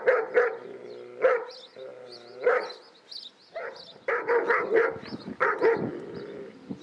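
German Shepherd barking repeatedly, in quick runs of several barks with short pauses between.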